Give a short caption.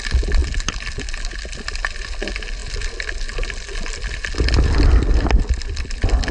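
Underwater sound picked up by a camera held under the sea.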